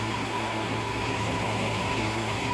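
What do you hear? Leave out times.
John Deere lawn tractor's small engine running steadily as the tractor drives along, with a thin, steady high whine over the engine hum.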